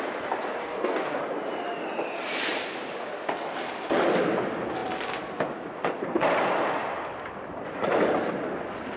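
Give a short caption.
Fireworks and firecrackers going off in a dense, continuous string of bangs and crackles.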